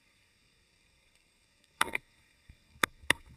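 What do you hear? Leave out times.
Underwater sound from a camera on a speargun: a faint steady hiss of the water.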